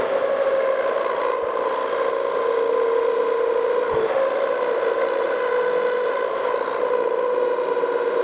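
Wells-Index vertical milling machine running, its end mill contour-milling a radius corner on a metal bearing wedge. The sound is a steady mechanical whine with small shifts in pitch, sped up along with the footage.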